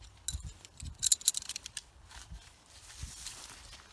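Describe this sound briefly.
Sharp clicks as tent stakes and guy lines are pulled and gathered while an ultralight tent is taken down.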